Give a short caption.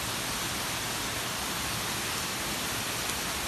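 Waterfall and water cascading over rock close by: a steady, even rush that does not change.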